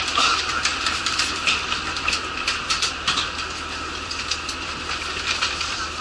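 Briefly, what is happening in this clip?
Interior of a stationary shuttle bus: a steady engine and blower hum, with frequent rustles of carrier bags, clicks and shuffling steps as passengers board and settle into seats.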